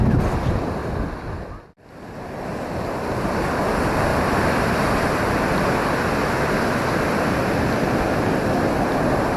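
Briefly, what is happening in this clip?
Surf breaking on a sandy beach with wind buffeting the microphone in gusts.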